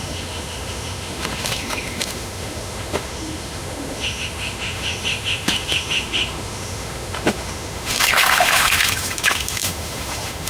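Caught fish flapping in a cast net on a muddy bank: a brief burst of flapping and rustling about eight seconds in, with a few light clicks around it.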